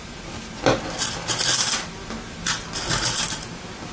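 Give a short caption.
Knit fabric being handled and pinned on a tabletop: two spells of crisp rustling, each opened by a sharp small click.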